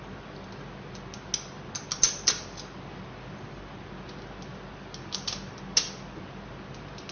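Small, sharp clicks and clinks of metal screws and lock nuts being picked up and fitted through carbon-fibre frame plates, coming in two short clusters with a few more near the end.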